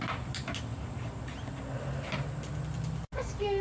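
A few short, sharp taps and clicks, mostly in the first second with one more past the middle. Near the end a brief drop-out is followed by a short spoken word.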